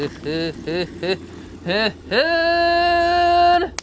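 A man singing or vocalizing without words: a few short quick syllables, then one long held note starting a little past two seconds in.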